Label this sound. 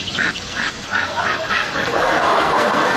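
goose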